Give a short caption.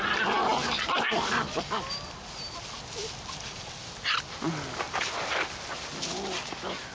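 White Swiss Shepherd puppies vocalizing as they play-fight.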